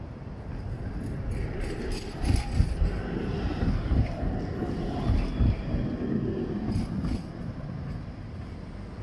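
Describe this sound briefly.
Low-floor electric tram rolling past close by on street track: a rising rumble and rattle of steel wheels on rails, with several sharp clacks at its loudest.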